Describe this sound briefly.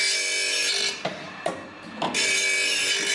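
Carbide saw-blade sharpening machine grinding a carbide-tipped circular saw blade tooth after tooth.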